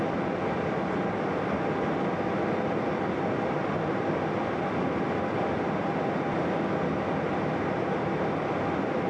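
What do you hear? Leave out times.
Airbus A320-214 taxiing with its CFM56 engines at idle: a steady, even rush with a faint whine held at one pitch.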